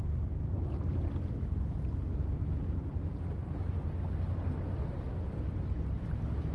尖山海濱公園, Huxi Township - In the bank
In the bank, Sound of the waves
Zoom H2n MS +XY